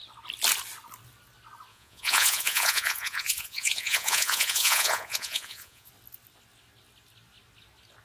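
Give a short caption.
Live fish thrashing in a plastic basin of water.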